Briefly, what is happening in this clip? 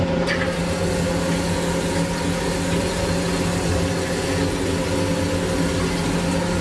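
Steady running noise of a moving Amtrak passenger car heard from inside its lavatory: a continuous rumble with a few constant hum tones.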